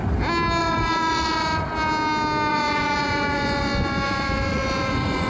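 Fire engine siren coming on about two-thirds of half a second in, its pitch sliding slowly down for several seconds, then sweeping sharply back up near the end. Traffic noise runs underneath.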